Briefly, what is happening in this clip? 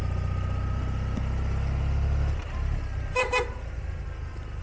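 1982 BMW R100RT's air-cooled flat-twin boxer engine pulling away in first and running through laps, its sound swelling and falling with throttle.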